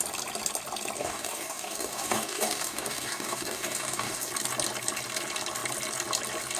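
Water pouring in a steady stream from a hole drilled in a waterlogged boiler expansion tank, splashing into a part-filled plastic bucket.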